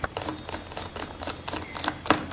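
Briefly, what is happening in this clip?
Small precision screwdriver turning out the screws of a laptop's plastic bottom panel: a dense, irregular run of sharp clicks and ticks as the bit works the screws.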